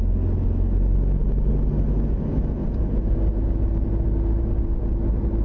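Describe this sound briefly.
Toyota Hilux pickup driving in traffic, heard from inside: a steady, loud low rumble of engine and road noise.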